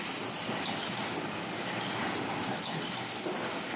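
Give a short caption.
Horizontal flow-wrap packaging machine running, with a steady clatter of small clicks.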